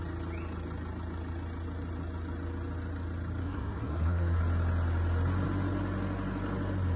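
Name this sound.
forklift engine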